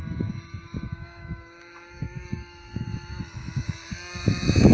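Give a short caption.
Radio-controlled aerobatic model airplane's motor and propeller running at a steady high pitch.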